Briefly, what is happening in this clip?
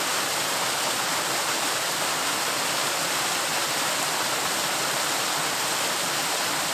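Small waterfall running steadily: an even, unbroken rush of falling water, mostly hiss with little low rumble.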